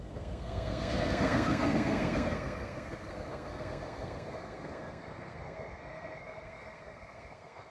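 ÖBB Taurus electric locomotive running light past at speed: wheels rumbling on the rails, loudest about one and a half seconds in, then fading as it runs away.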